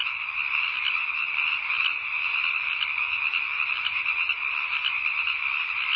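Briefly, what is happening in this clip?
A dense, steady night chorus of many frogs calling at once.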